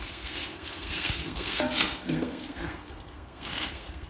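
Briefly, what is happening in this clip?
Thin plastic bags rustling and crinkling as small bagged portions of curry are handled and packed into larger plastic bags, with scattered louder crackles.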